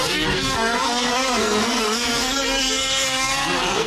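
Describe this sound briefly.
Several Losi 5ive-T 1/5-scale gas RC trucks racing together, their small two-stroke engines revving, the pitches of the different engines rising and falling over one another.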